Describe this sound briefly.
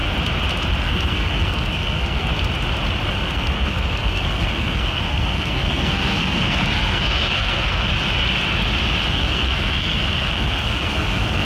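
Heavy rain falling steadily.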